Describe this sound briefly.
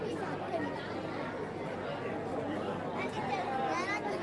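Many people talking at once: a steady babble of overlapping voices with no single speaker standing out.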